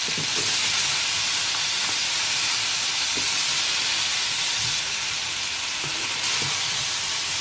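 Vegetables faintly sizzling in a frying pan as they are stirred with a wooden spoon, with a few soft scrapes and one sharp knock near the end.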